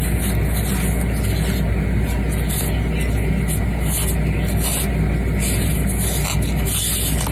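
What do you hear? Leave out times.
Soft rustling and handling of a satin ribbon as it is unrolled and looped by hand, with a few faint clicks, over a steady low hum.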